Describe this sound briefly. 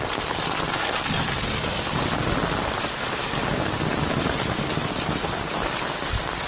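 Heavy rain falling steadily, drumming on an umbrella overhead and splashing on wet paving.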